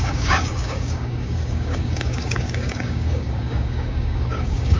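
Two dogs playing rough, chasing and wrestling, with a few short, faint yips and barks over a low steady rumble.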